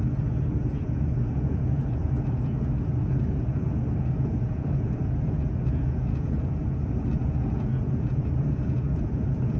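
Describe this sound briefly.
Steady low rumble of a moving train, heard from inside the carriage.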